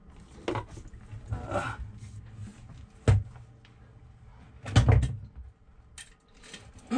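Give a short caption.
Plastic bilge pump and float switch parts being handled and set down in a fibreglass bilge: scattered knocks and rustles.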